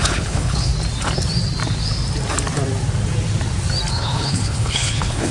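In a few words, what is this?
voice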